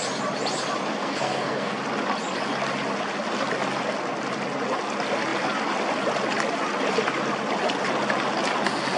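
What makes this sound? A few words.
water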